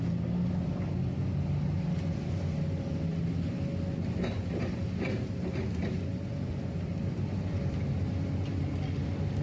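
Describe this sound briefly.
Heavy diesel engine drone of a Komatsu PC300 hydraulic excavator as it loads coal into a dump truck. The drone shifts in pitch a few times as the load changes. Scattered sharp knocks of coal lumps and the steel bucket sound over it.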